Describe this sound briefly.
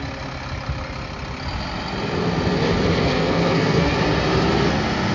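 Mack LR side-loader garbage truck's engine running, first at idle.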